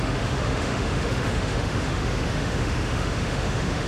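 Steady low rumble of fire-rescue vehicle engines running at the scene of a rope-rescue drill, with no distinct knocks or tones standing out.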